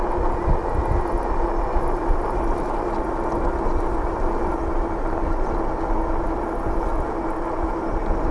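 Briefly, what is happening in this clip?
Wind rushing over the microphone and road noise of an e-bike riding along, with a steady mid-pitched hum.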